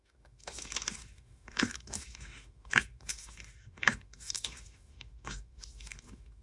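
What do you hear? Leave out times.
Fingers squishing, poking and stretching slime in plastic tubs, making a run of wet crackles, clicks and small pops as jelly-cube and cereal mix-ins are pressed.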